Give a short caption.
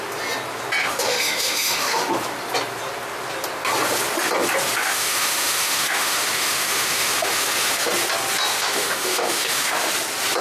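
Fried rice being stir-fried in a wok: a steady frying sizzle with frequent sharp clanks of the ladle against the wok.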